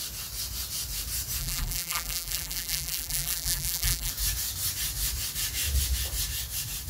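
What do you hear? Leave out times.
Fine-grit wet sandpaper rubbing back and forth on a plexiglass light filter, a faint hiss of rapid, even strokes.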